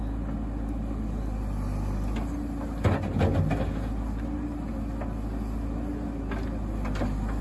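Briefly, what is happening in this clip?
JCB 3DX backhoe loader's diesel engine running steadily under hydraulic work as the bucket dumps, swings back and digs. Scattered knocks of rock and the steel bucket break through.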